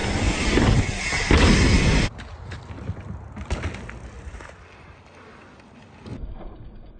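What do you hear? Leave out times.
Mountain bikes riding over a dirt trail: a steady mix of tyre and bike noise with wind rumbling on the microphone. It comes in several short clips that change abruptly, one of them much quieter.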